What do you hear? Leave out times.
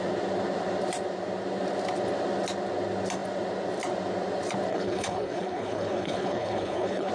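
Knife cutting through soaked sea cucumber and tapping on a wooden chopping board.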